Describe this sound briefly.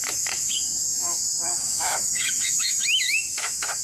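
Javan myna singing: a fast string of clicking, chattering notes with short whistled glides. A steady high insect drone, like crickets, runs beneath it.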